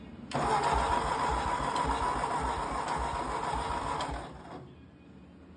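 The gasoline engine of a 1963 Ford 4000 Industrial tractor being cranked by its starter for about four seconds, with even compression pulses, without catching; the starter cuts out and the sound dies away. The engine won't fire because of a faulty part in the distributor.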